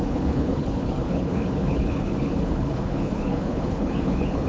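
Distant freight train of empty rock cars rolling past, a steady low rumble, with faint short high chirps over it from about one and a half seconds in.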